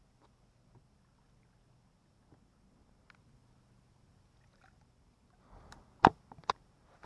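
Mostly quiet with faint small ticks, then a few sharp knocks and clacks in quick succession near the end: gear being handled and bumping against a fishing kayak.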